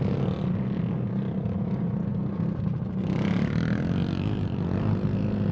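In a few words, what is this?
go-kart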